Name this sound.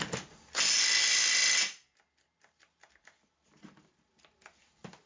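impact wrench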